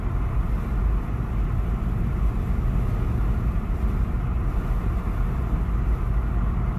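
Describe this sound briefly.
Steady road noise inside a moving car's cabin: a low rumble of tyres and engine at driving speed, with a few faint clicks.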